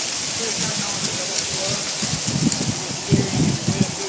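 Outdoor background hiss with light crackling and rustling, a few faint short voice-like calls, and a cluster of soft knocks and handling noise in the second half.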